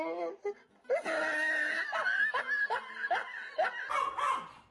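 People laughing hard: a wavering, warbling laugh at first, then rapid repeated bursts of laughter. Near the end the laughter stops and a short, different sound comes in over a low hum.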